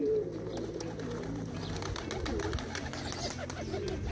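Domestic pigeons cooing in low, wavering calls, with a run of short sharp clicks through the middle.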